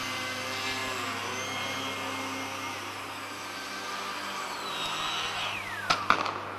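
Small RC model aircraft's motor and propeller whining: the pitch rises as it spools up for takeoff, holds high in flight, then drops away near the end as the throttle is cut. Two sharp knocks follow as the model lands on the concrete floor.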